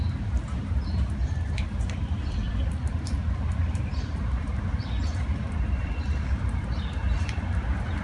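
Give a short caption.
A few short bird chirps.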